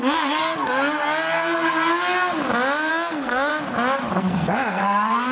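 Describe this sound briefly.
Campagna T-Rex three-wheeler's BMW inline-six engine revved up and down hard while the car spins in a burnout, rear tyre squealing.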